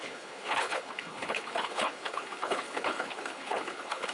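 Plastic dashboard of a 1989 Honda Civic hatchback clicking and knocking in irregular bursts as it is tugged and worked loose, the loudest knock about a second in; the dash is still hung up on something behind it.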